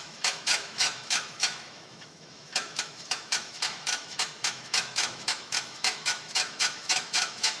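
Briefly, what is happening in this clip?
Gym leg machine worked on its full weight stack in rapid short reps.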